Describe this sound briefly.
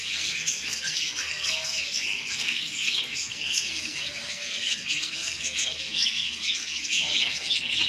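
Many caged birds chirping at once.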